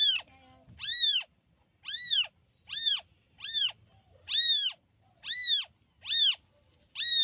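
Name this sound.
kitten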